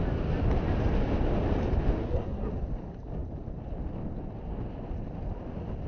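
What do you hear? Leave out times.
Wind buffeting a helmet-mounted camera microphone, with the rumble and rattle of a mountain bike rolling fast down a rough dirt trail over leaves and stones. The noise swells and eases several times.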